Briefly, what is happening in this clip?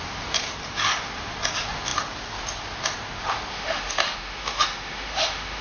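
A cooking utensil scraping and knocking against a pot as masala is stirred and fried.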